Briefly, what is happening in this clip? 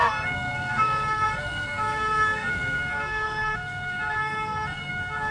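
French two-tone emergency vehicle sirens sounding continuously, each stepping back and forth between two pitches.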